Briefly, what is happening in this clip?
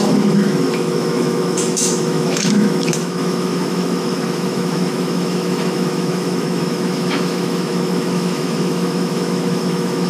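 Steady electrical hum of a kitchen appliance.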